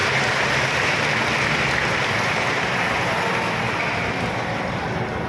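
A large crowd applauding and calling out in a big, echoing church, the noise slowly dying down.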